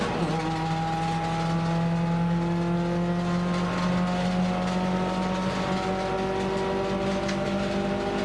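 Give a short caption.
In-cabin sound of a Nissan March one-make race car's engine running hard at speed.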